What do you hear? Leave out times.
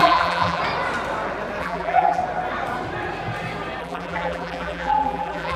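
Distant shouts and calls from players and spectators during a youth football match, with a few dull thuds of the ball being kicked.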